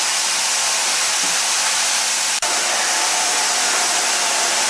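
Steady loud roar of machinery and ventilation in the engineering spaces of an Arleigh Burke-class destroyer underway. The roar breaks off for an instant about halfway through, and after that a faint steady whine sits within it.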